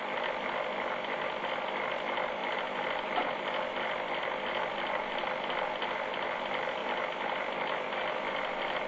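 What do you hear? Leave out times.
Small metal lathe running steadily, its motor and drive giving a constant hum of several tones, as it spins glass tubing for a flame-worked joint, with a handheld butane torch burning against the glass.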